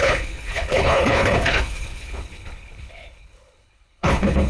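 Knocks and clattering of an oven's door and metal rack, fading out. The sound cuts to dead silence, and a new burst of noise starts about four seconds in.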